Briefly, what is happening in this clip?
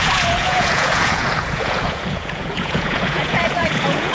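Wind buffeting the microphone over choppy sea water rushing and splashing against a sea kayak as it is paddled.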